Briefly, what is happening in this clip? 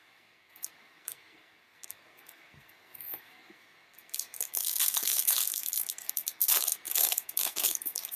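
A foil pack of Panini Elite basketball cards being torn open.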